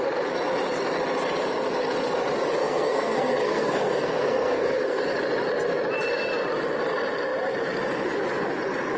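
1:16 scale RC model tank driving, its sound unit playing a steady engine rumble, with a short high beep about six seconds in.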